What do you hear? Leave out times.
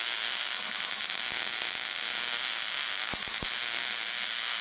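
MIG welder arc sizzling steadily as a bead is run along the joint between steel square tubing and a steel plate. It starts abruptly and stops abruptly after nearly half a minute of continuous welding.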